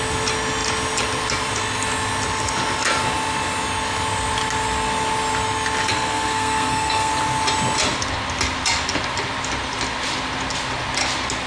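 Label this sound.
wheel bolts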